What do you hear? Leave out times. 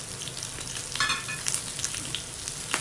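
Meat sizzling on a tabletop yakiniku grill plate: a steady frying hiss, with scattered sharp clicks over it.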